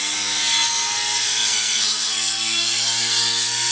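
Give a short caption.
Small benchtop hobby table saw cutting a small piece of wood: a steady motor whine under the rasp of the blade in the wood.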